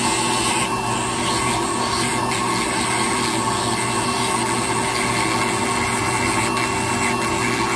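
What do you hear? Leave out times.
Podiatric electric nail drill running steadily at a constant pitch, its burr grinding down a thickened, damaged toenail.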